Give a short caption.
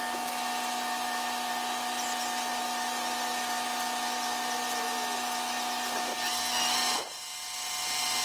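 Truck-mounted crane running while it lowers a heavy load.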